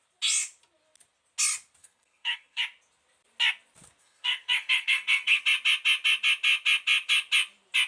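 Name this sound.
bulbul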